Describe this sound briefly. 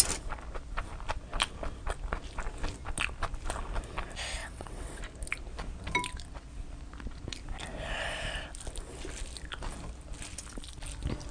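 Close-miked chewing and lip smacking of handfuls of mutton curry and vegetable pulao eaten by hand: a dense run of short clicks and smacks. The hand also squishes and scrapes rice on a foil-lined tray.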